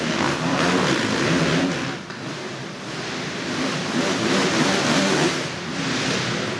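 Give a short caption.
Motocross bike engine revving hard and falling back again and again as the bike is ridden around a supercross track.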